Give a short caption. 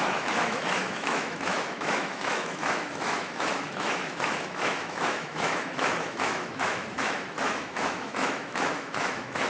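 A large concert audience applauding loudly.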